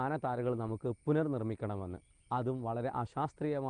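A man talking in Malayalam, with short pauses, over a steady high-pitched drone of insects such as crickets.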